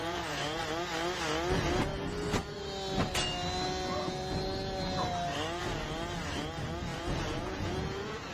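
Chainsaw engine revving, its pitch rising and falling in quick repeated bursts, then held at a high steady rev for a few seconds at a time. There are a few sharp knocks about two to three seconds in.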